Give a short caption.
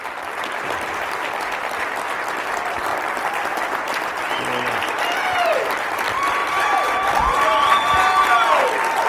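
A large audience applauding at length.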